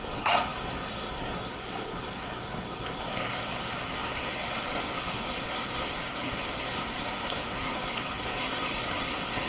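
A sharp click about half a second in, then from about three seconds in the Alphacool Laing DDC310 centrifugal water-cooling pump running with a quiet, steady hiss as coolant churns and bubbles through its tube reservoir.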